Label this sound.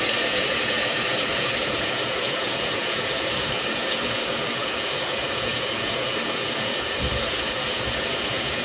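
noise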